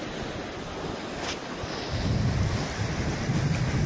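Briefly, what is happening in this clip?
Fast, muddy river rushing over stones: a steady noise of flowing water.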